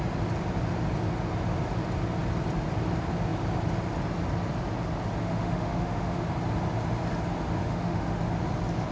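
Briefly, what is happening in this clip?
Steady engine hum and tyre and road noise heard from inside a vehicle cruising on a highway.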